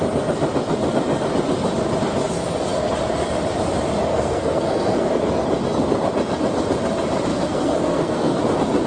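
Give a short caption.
Freight train cars rolling past at steady speed: a continuous rumble and clatter of steel wheels on the rails, holding an even level throughout.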